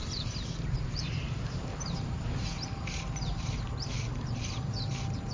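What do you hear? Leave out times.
Birds chirping over and over, each call a short quick downward chirp.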